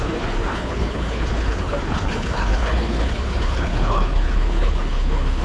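Busy street ambience: a steady low rumble of car engines creeping past at close range, growing stronger about halfway through, with people talking in the background.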